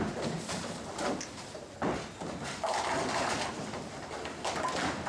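Ten-pin bowling ball landing on the lane and rolling, then striking the pins about two seconds in, followed by about a second of loud clattering pins.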